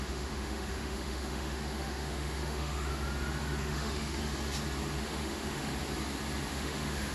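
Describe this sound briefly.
Class 168 Clubman diesel multiple unit pulling away under power.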